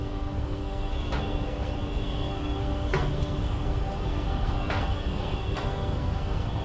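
A steady low background rumble with a faint steady hum, and a few soft clicks scattered through it.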